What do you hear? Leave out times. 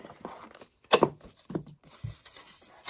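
Handling noise from a collectible display box: paper inserts rustling and sliding as they are pulled out, with a few light knocks against the box.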